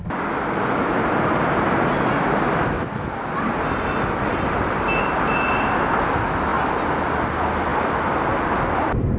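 City street traffic noise: a steady rush of passing cars and other road vehicles, with a short dip about two and a half seconds in.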